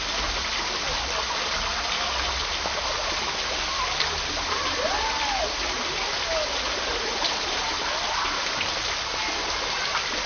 Gáldar, Gran Canaria, at the fountain